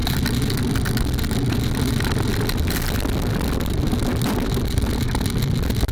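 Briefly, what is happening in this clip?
Mountain bike riding a dirt singletrack, heard through a bike-mounted camera: steady, loud wind buffeting on the microphone and low rumble from the tyres and frame on the rough trail, with a few small knocks.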